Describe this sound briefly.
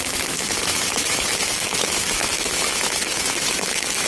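Steady rainfall, a dense hiss of countless drops landing on a surface.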